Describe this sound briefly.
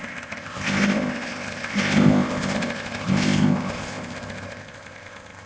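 Fuel-injected LS V8 engine with a custom exhaust, idling and revved in quick blips.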